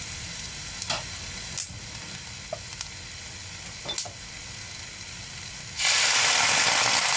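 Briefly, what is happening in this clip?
Bell pepper chunks sizzling in a hot stone-coated wok while a slotted spatula stirs them, with scattered taps and scrapes of the spatula against the pan.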